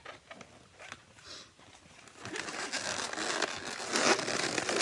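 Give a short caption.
Inflated latex twisting balloons rubbing and squeaking against each other and against the hands as they are handled and twisted.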